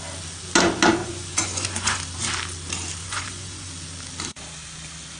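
Metal spatula stirring and scraping dried red chillies, dals and coriander and cumin seeds around a metal kadai as they roast on low flame, with a light sizzle. The scrapes come irregularly, the loudest about half a second in, over a steady low hum.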